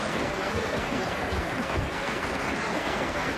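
Studio audience laughing and applauding at the punchline of a joke, a steady mass of clapping and laughter.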